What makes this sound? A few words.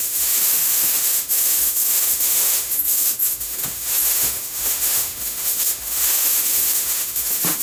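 plastic bag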